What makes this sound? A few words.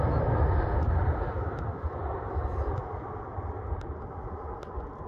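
jet engine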